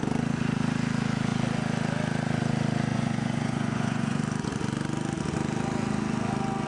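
Riding lawn mower's engine running at a steady speed as the mower pulls away.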